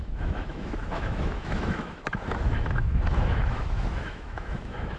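Wind buffeting the microphone, with the hiss and scrape of skis on snow during a downhill run. There is one sharp click a little past two seconds in.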